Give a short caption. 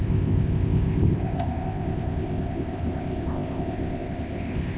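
Car driving slowly, heard inside the cabin: a steady low engine and road rumble with a steady hum.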